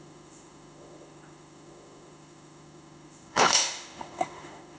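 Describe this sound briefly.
A single shot from an Umarex Komplete NCR .22 nitrogen-powered air rifle fired offhand.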